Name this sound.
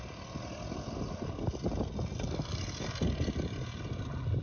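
SUV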